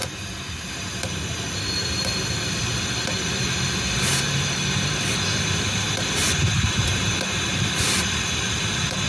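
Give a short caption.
Oxy-fuel gas cutting torch hissing steadily as its flame works on a steel bracket of a truck chassis.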